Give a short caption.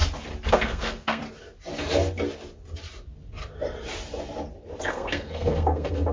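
Irregular knocks and clunks of hands handling fittings in an open plastic toilet cistern.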